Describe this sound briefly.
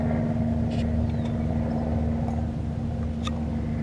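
A steady low motor hum with a constant tone, with a few faint clicks over it.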